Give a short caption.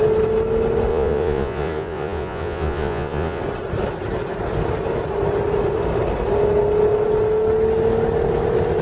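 1996 Acura NSX's 3.0-litre V6 engine driven hard from inside the cabin: its note climbs in pitch several times as the car accelerates and falls back as it slows for corners.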